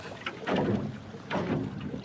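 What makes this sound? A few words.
wind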